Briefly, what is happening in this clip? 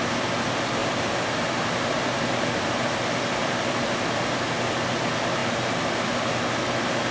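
Steady rushing hiss of a lampworking bench torch's flame as glass rod is melted in it, with a faint low hum underneath.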